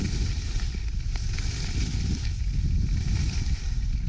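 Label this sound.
skis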